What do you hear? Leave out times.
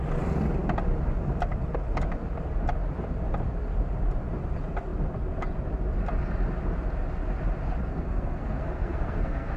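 Steady running noise of a car being driven: a low rumble of engine and tyres on the road.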